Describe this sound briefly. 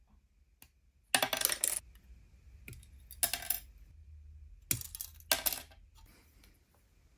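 Plastic model-kit parts being snipped from the sprue with side cutters and handled: sharp clicks and small rattles in four short bursts.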